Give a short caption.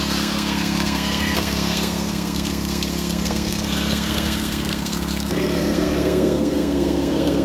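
Water pouring from a small garden waterfall spout and splashing into a shallow pool, over the steady drone of a small portable petrol generator.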